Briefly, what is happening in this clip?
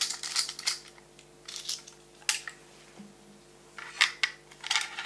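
Small silver screws being driven into a metal laptop hard-drive caddy with a precision screwdriver: faint scattered clicks and scratchy scraping.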